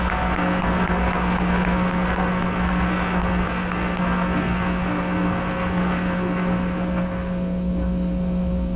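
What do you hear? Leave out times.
Audience applauding.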